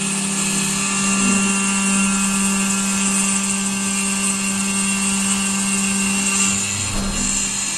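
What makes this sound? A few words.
CNC milling machine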